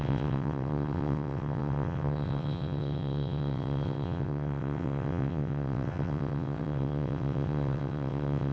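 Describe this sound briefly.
Light aircraft's piston engine and propeller at takeoff power, heard from inside the cockpit: a loud, steady drone through the takeoff and climb.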